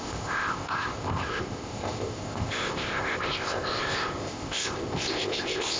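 Whiteboard marker drawing an arrow on a whiteboard: faint, short scratching strokes of the felt tip on the board.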